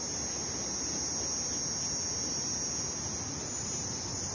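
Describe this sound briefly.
Steady, high-pitched chorus of summer insects buzzing.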